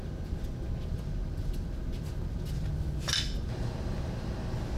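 A single sharp clink about three seconds in, over a steady low rumble, with a few faint ticks.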